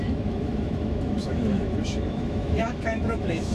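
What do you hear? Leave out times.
Tour coach's engine and road noise heard from inside the cabin.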